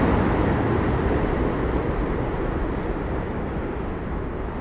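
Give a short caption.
Amtrak Acela Express train passing at speed.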